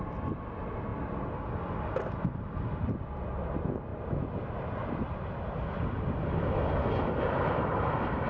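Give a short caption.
Emirates Airbus A380-800's four jet engines during its takeoff roll.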